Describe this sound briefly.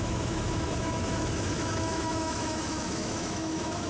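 Freight train of tank cars rolling past.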